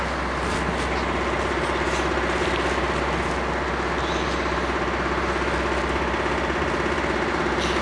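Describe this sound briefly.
Steady low hum and background noise in a room, with a faint steady drone and a few light clicks scattered through it.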